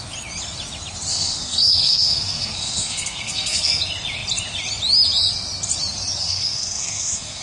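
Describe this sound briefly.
Birds calling.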